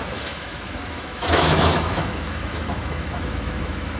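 Cat 320 tracked excavator's diesel engine running as it works its hydraulics. The engine note grows stronger about one and a half seconds in, at the same moment as a brief loud burst of noise.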